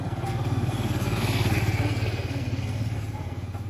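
Motorcycle engine running with a fast, even beat, growing louder toward the middle and then easing off.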